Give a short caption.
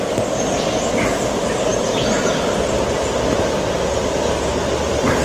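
Steady rushing of a shallow river running over stones.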